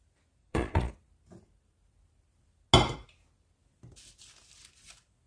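Kitchenware being set down on a countertop: a double knock about half a second in, then a sharper, louder clunk about two and a half seconds in as a stainless steel saucepan is put down, followed by a soft rustling.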